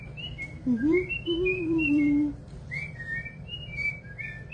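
A steady run of short, high whistle-like chirps, several a second, with a person humming a short rising-and-falling phrase from about a second in, the loudest part.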